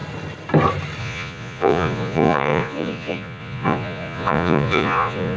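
Black plastic spatula stirring chicken pieces in sauce in a non-stick frying pan: irregular scrapes and knocks against the pan, over a light sizzle of the chicken frying.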